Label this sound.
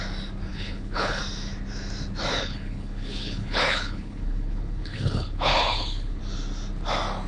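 breathing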